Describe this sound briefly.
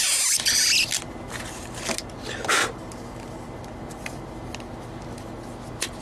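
Wrapsol clear protective film being peeled and unwrapped from a mobile phone by hand: irregular crinkles and crackles of plastic.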